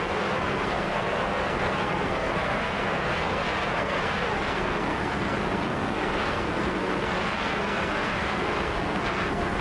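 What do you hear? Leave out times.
DJI Phantom 2 quadcopter's four brushless motors and propellers humming steadily in flight, picked up by the GoPro mounted on it, with wind noise on the microphone.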